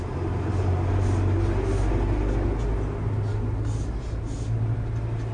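Felt-tip marker drawing on a whiteboard: a handful of short scratchy strokes, over a steady low hum.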